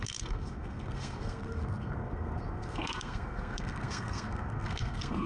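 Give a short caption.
Socket ratchet wrench clicking as it tightens the thermostat housing bolts on an outboard's cylinder head.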